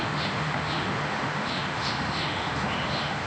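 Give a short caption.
Small birds chirping in short, repeated high notes.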